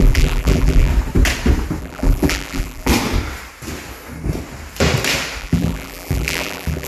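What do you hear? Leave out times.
Footsteps going down carpeted stairs and across a laminate floor.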